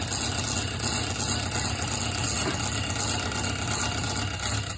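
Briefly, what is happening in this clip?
Meccano-built synchronous clock motor running with a steady low hum, its gear train turning.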